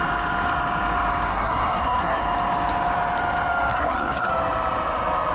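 O-gauge model train running along the track: a steady rolling noise with a whine of several tones that slowly drift lower in pitch.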